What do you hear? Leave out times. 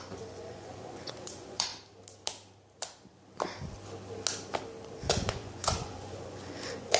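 Fluffy white slime made with shaving foam and clear glue being squeezed and stretched by hand, giving irregular sharp pops and clicks, a few of them much louder. A steady low hum runs underneath.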